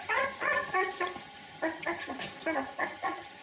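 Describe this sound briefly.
A litter of young puppies squeaking and whimpering, many short high cries overlapping.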